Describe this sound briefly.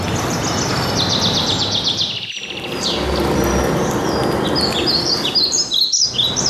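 Small birds chirping in quick repeated bursts over a steady background of outdoor noise. The sound cuts off abruptly several times.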